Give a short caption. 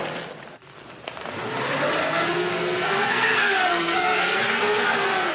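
Car engine revving, its pitch wavering up and down, while the tyres skid as the car spins on ice.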